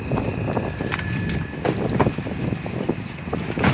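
Wind rumbling on the microphone, with faint scattered knocks and a sharp click near the end.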